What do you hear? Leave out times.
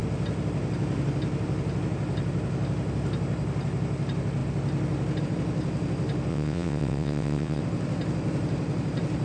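Diesel tanker truck running steadily on the road, its engine drone mixed with road noise.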